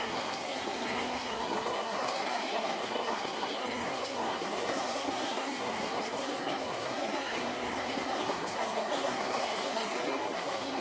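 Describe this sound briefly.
Double-stack intermodal freight train's well cars rolling past: a loud, steady noise of steel wheels on rail, with clacking over the rail joints and thin, high wheel squeal now and then.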